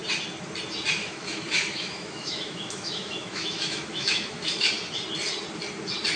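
A large swarm of honey bees buzzing steadily, the air full of bees from a colony disturbed as its comb is cut away. Over the hum come many short, high chirps, several a second.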